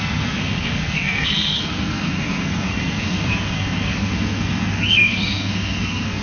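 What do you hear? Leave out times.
Birds chirping on and off in short high-pitched calls over faint steady background noise.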